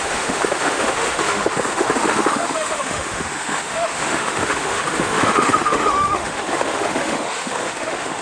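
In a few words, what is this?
sled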